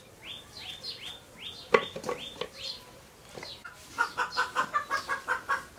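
A chicken clucking in a fast run of about a dozen clucks in the last two seconds. Earlier, a bird gives a few quick rising chirps, and a single sharp knock comes about two seconds in.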